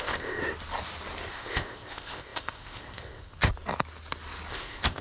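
Short-handled shovel digging into leaf-covered forest soil, with several sharp knocks of the blade striking the ground.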